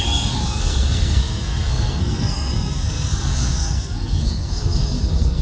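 Electric ducted fan of the FMS 80mm Integral RC jet whining as the jet makes a low pass. The pitch dips as it goes by, then rises and wavers up and down as it flies off, over a low rumble.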